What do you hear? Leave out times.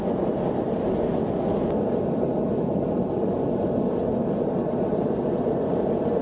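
Gas forge burner running steadily and loudly at full flame.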